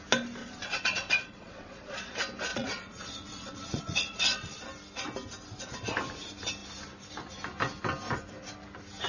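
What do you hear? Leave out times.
Stainless-steel scrubber pad on a wooden handle scraping and rubbing around the inside of a hot copper pan in irregular strokes, wiping the molten tin lining during retinning. There are sharper, louder scrapes now and then.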